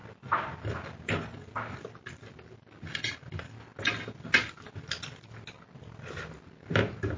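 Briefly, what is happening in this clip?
Eating rice and curry by hand: fingers mixing and squishing rice on a plate, with chewing and lip smacks, heard as a string of short, irregular clicks and wet smacks.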